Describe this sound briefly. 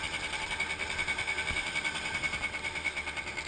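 Motorbike engine running while riding, its pitch rising and falling as the throttle changes.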